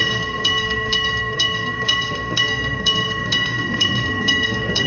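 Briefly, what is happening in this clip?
Electric-bell level-crossing signal ringing steadily.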